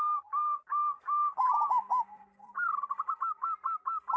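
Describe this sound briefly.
Local-type zebra dove (perkutut) singing with a big voice.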